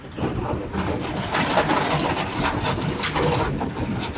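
Road grader's diesel engine running as the machine moves in.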